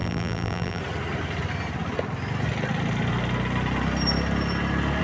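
Motorbike engine running steadily under way, with road and wind noise from riding.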